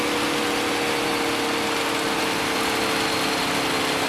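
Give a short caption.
Indy-style race car engine running hard at speed on an oval, heard from the open cockpit.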